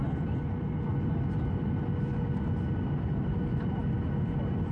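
Steady cabin roar of a Boeing 737 in flight, heard from a window seat over the wing: the CFM56 turbofan engines and rushing airflow, with a few steady whining tones above the deep roar.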